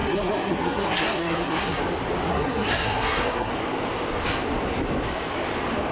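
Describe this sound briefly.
Tokyo Metro Marunouchi Line subway train pulling out of an underground platform.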